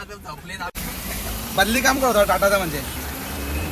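Talking inside a moving car's cabin over a steady low road-and-engine rumble, with an abrupt edit cut about a second in.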